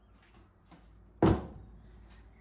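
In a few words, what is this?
rooster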